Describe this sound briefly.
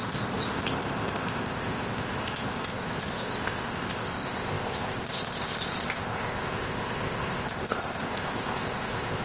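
Small birds chirping.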